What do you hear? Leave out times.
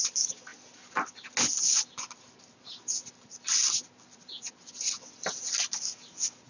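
Thread being drawn through and around the folded paper signatures of a hand-sewn coptic-stitch book, with the paper rustling as it is handled: a string of short, irregular swishing hisses.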